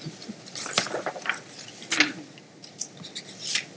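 Sheets of paper notes rustling and being shuffled by hand, a few short scrapes and soft taps spread over about four seconds.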